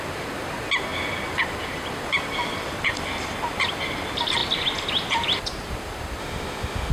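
Little grebe calling: short, sharp, high notes a little under a second apart, quickening into a fast run about four and a half seconds in. A low rumble comes in near the end.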